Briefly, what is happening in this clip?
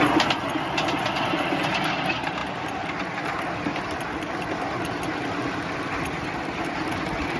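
Sweet Pea 5-inch gauge 0-4-2 live steam locomotive running along the track with a steady rushing noise.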